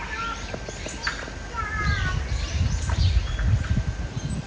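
Small birds chirping, with short repeated calls and a quick run of gliding notes about one and a half seconds in, over a low rumble that swells in the middle.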